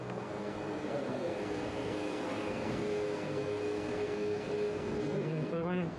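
Passenger elevator running: a steady whirring hum with a faint high whine over a loud rush of air, which stops about five seconds in.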